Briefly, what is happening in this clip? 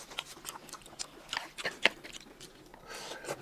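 Close-up mukbang eating sounds: chewing and crunching food, with scattered sharp clicks and scrapes, a few of them louder.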